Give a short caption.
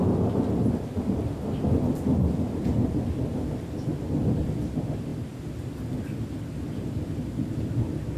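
Deep thunder rumbling in a thunderstorm.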